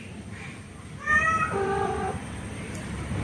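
A domestic cat meowing once, about one and a half seconds in. The call lasts about a second and starts higher, then drops lower partway through.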